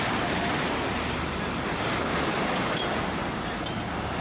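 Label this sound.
surf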